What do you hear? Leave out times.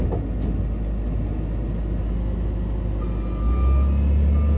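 Diesel engines of a Case wheel loader and a rear-loader garbage truck running.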